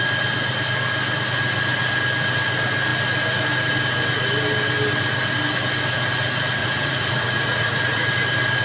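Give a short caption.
A steady high-pitched whine over a low hum, unchanging in pitch.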